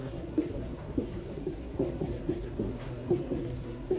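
Dry-erase marker writing on a whiteboard: a series of short squeaks, one for each stroke of the letters.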